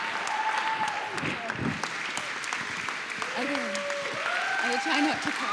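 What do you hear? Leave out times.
Audience applauding, with voices over the clapping.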